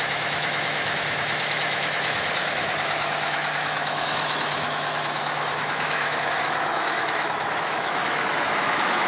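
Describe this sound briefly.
Detroit Diesel 8V92 two-stroke V8 diesel idling steadily, with an even, unbroken drone. It has been freshly tuned with new stock-size injectors, both banks' injectors synced and the timing set, and the owner says it runs very good at idle.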